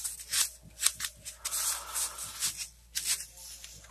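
Sheets of drawing paper rustling and flicking as a stack is leafed through by hand: a string of short, faint rustles.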